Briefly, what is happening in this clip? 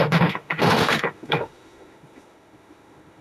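Dry cat food kibble rattling into a near-empty plastic container, with the plastic food bag rustling.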